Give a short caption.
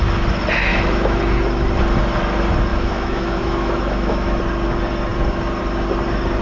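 An engine runs steadily, giving a constant hum over a low rumble.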